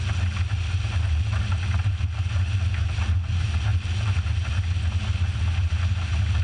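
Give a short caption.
Motorboat running steadily underway: a constant low engine drone with a rush of wind and water over it.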